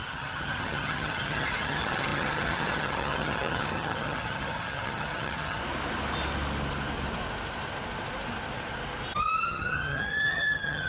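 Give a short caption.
Ambulance sirens in city traffic.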